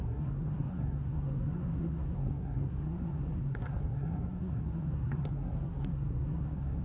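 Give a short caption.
Steady road noise and engine drone inside a moving car's cabin, a constant low hum over a rumble.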